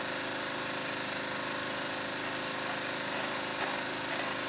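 Steady, unbroken running of a small engine over the even hiss of a gas burner preheating a thermite weld mould clamped on a rail joint.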